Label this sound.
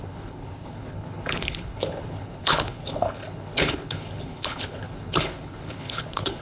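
slime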